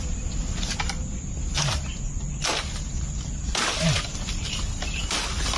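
Machete chopping into dry bamboo and brush: about five sharp, irregularly spaced strikes as the undergrowth at the base of a bamboo clump is hacked clear.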